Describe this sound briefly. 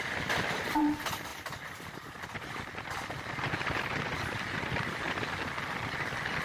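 Running noise and wind of a JNR 185 series train, heard through its open window as it passes through a station without stopping.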